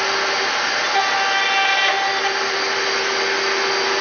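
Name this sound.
router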